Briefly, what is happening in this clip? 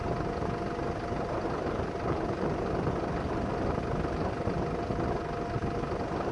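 An engine running steadily, with a constant mid-pitched hum over a rushing noise.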